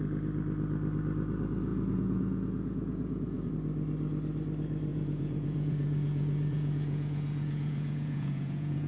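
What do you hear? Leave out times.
2008 BMW 135i's single-turbo inline-six idling steadily and loudly.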